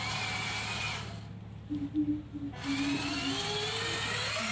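Small electric drive motor of a homemade cardboard RC truck whining as it drives. The pitch rises as it speeds up, dies away for a moment about a second in, then comes back climbing again.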